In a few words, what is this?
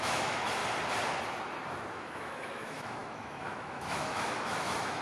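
crowd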